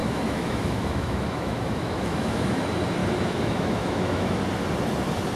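Steady low rumbling background noise with a faint thin high tone over it, no distinct events.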